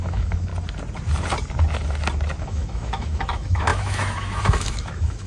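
A large sack rustling and crinkling as hands rummage inside it and pull an object out, with irregular clicks and light knocks.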